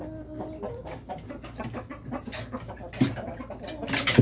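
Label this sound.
chicken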